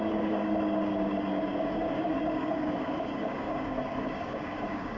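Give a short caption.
Rear differential of a Ram 3500 (American Axle 11.5-inch ring and pinion) whining as the truck coasts down off the throttle from about 50 mph, over tyre and road noise.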